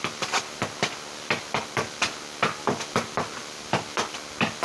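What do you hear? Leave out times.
A football kept up in the air.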